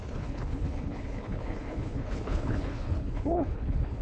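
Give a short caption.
Wind buffeting the microphone during a mountain bike ride, a steady low rumble, with scattered knocks and rattles from the bike over rough trail.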